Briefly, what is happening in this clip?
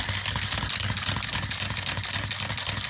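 Chubby Puppies Dalmatian toy running: its small battery motor and gears make a steady, fast clicking rattle over a low hum as it waddles.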